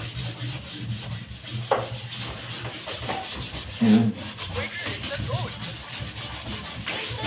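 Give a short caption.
Vinegar-soaked cloth scrubbed back and forth by hand against a wooden wardrobe panel to wipe off mould, a steady rubbing.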